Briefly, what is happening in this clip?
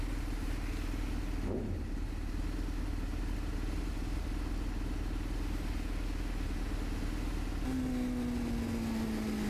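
Sportbike engine running at a steady cruise over wind and wet-road noise.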